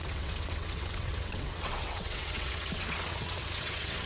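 Pieces of eel sizzling in hot oil in a steel wok: a dense, steady hiss with scattered sharp pops.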